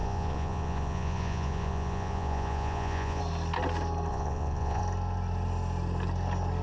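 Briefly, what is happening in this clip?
Takeuchi TB014 mini excavator's diesel engine running steadily, with a hydraulic whine that shifts in pitch as the arm and bucket work gravel on a path.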